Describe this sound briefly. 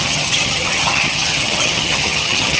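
Steady rain hissing down on a hail-covered street.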